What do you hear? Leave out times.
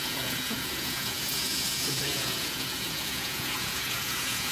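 A homemade prototype dishwasher running its wash cycle: a steady hiss of hot water spraying inside its plastic-sheeted enclosure.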